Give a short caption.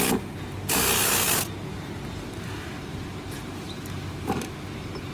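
A jet of water spraying onto a 1/14-scale RC truck while it is washed.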